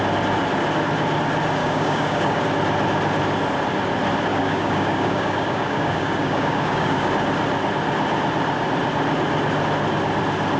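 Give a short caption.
High Speed Train's Class 43 diesel power cars running as the train creeps slowly along the platform: a steady, loud engine drone with a constant hum.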